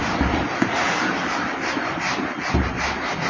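A foam whiteboard duster rubbing across a whiteboard: a run of short, quiet scrubbing strokes as writing is wiped off.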